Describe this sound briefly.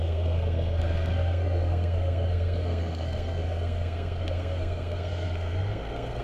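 Muffled underwater sound picked up by a submerged camera.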